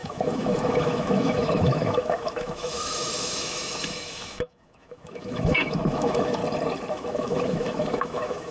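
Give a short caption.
Scuba diver breathing through a regulator, heard through the camera housing underwater.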